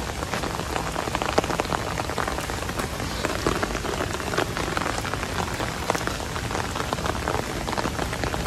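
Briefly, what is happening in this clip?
Steady rain falling: an even hiss scattered with many small drop ticks.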